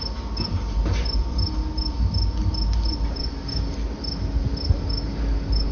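Cricket chirping steadily, about two short high chirps a second, over a low background rumble.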